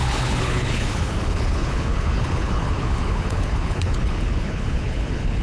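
Handling noise as a charger cable and plug are fiddled with at the recording device: rustling at the start and a few faint clicks around the middle, over a steady low rumble.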